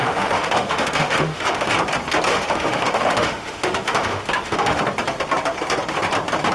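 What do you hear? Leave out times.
Rain drumming on a tin roof: a dense, continuous patter of drops on the metal, swelling and easing a little in strength.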